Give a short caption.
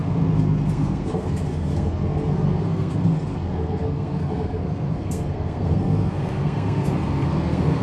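Cummins ISL9 diesel engine of a 2011 NABI 40-SFW transit bus running steadily, heard from inside the bus cabin, with a few sharp clicks and rattles over the drone.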